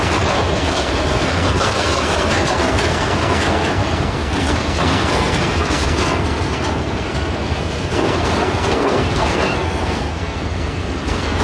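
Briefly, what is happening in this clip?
Freight train of EWS bogie hopper wagons rolling past, wheels clattering over the rail joints with a steady rumble.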